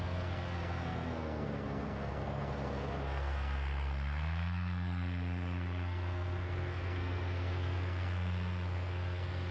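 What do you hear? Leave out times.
Paramotor engine and propeller running in flight, its pitch rising and falling again and again with the throttle.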